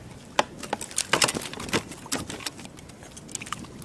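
Irregular sharp clicks and slaps as a small hooked bluefish thrashes on the line and is handled by hand.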